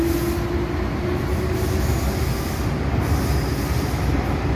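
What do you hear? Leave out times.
Inside an MTR Island Line M-Train electric multiple unit pulling out of the station: a steady low rumble of the moving car.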